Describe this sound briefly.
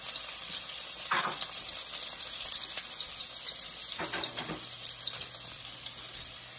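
Chopped onions sizzling in hot annatto oil in a nonstick frying pan as they sauté, stirred with a silicone spatula. A steady hiss with a few light knocks of the spatula against the pan.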